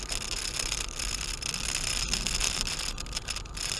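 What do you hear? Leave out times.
Suzuki Grand Vitara 4WD driving along a rough gravel track, heard from inside the cabin.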